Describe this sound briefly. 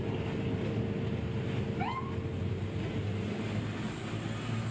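Hino RG bus engine running, heard inside the non-air-conditioned cabin together with road and cabin noise, its pitch shifting now and then.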